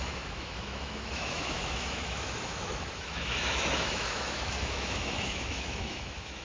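Small waves washing onto a sandy beach, with wind rumbling on the microphone; the sound swells a little midway and stops abruptly near the end.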